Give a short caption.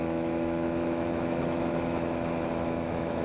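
2017 SSR SR125 pit bike's single-cylinder four-stroke 125cc engine running at high, steady revs under throttle, with a constant pitch.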